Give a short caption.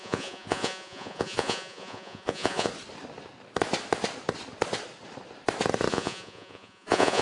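A Klasek 'Fireworks show 268' fireworks cake firing.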